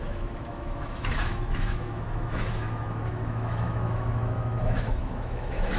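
Interior ride noise of a Neoplan N4522 Centroliner articulated bus under way: a steady engine and road rumble, with a low engine drone between about two and five seconds in, and several sharp rattles and knocks from the body and fittings.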